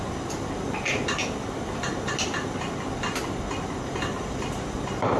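Small glass jar being handled and capped: scattered light clicks and ticks of glass and screw cap, then one louder knock near the end as the jar is set down on a wooden table.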